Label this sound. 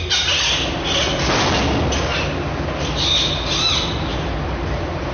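panda cub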